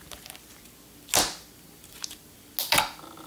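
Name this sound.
slime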